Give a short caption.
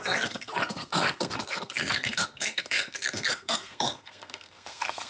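A woman's mouth noises imitating piranhas gobbling up fruit.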